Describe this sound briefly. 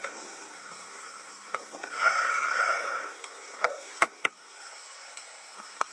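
Wind buffeting the microphone of a camera on a moving bicycle, coming and going in gusts.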